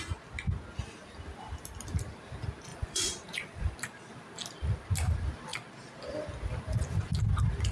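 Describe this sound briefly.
A person eating macaroni close to the phone's microphone.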